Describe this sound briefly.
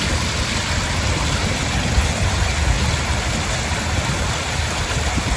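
A small pond fountain: water spouting up and splashing steadily over flat stones and back into the pond. Low, uneven rumbles of wind on the microphone sit underneath.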